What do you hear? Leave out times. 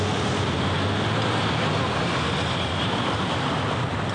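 Steady city street traffic noise from passing road vehicles.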